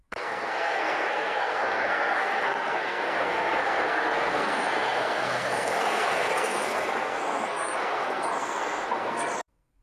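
Steady road traffic and street noise. It starts just after the opening and cuts off suddenly near the end.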